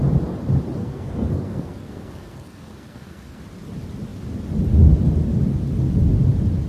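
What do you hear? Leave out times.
Thunder rolling over torrential rain.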